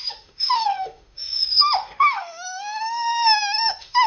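Puppy whining and crying in a run of about five high-pitched, drawn-out whines, the longest in the middle, most sliding down in pitch at the end: distress at being left behind by his owner.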